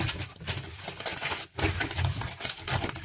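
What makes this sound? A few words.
packing paper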